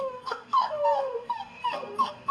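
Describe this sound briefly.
Alaskan Noble Companion Dog puppy whining: a string of high, falling whimpers.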